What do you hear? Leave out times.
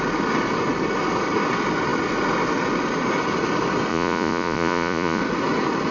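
Portable gas camping stove burner running steadily.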